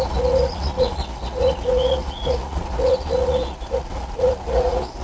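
A dove cooing steadily in repeated three-note phrases, each a short note, a long drawn-out note and a short note, about four phrases in all. Faint high chirps from small birds come in now and then.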